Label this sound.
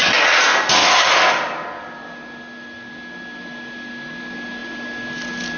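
welder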